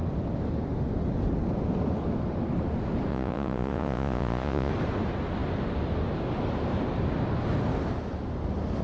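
Ocean surf washing in the shallows, with wind rumbling and buffeting on the microphone.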